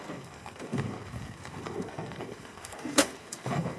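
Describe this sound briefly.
Uneven wind and water noise around a small boat at sea while a fish is played on a bent rod.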